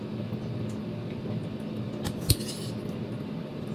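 Metal fork and knife clicking against a ceramic dinner plate while food is picked up, with one sharp clink about two and a half seconds in.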